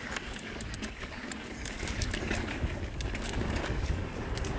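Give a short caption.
Trek Fuel EX 7 full-suspension mountain bike descending dirt singletrack at speed: tyres rolling and the bike rattling, with many sharp clicks and knocks over rough ground. Wind rushes steadily over the microphone.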